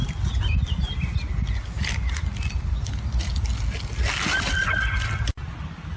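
Outdoor ambience: low rumbling noise with scattered light knocks and a brief high-pitched call about four seconds in. The sound drops abruptly to a quieter background near the end.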